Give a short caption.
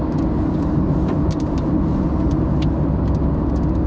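Steady road and engine noise inside the cabin of a moving Mitsubishi sedan on a highway.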